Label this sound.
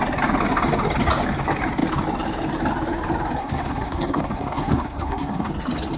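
locomotive engine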